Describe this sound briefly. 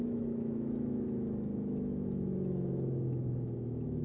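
Dodge Charger SRT Hellcat's supercharged 6.2-litre HEMI V8, heard from inside the cabin under hard acceleration.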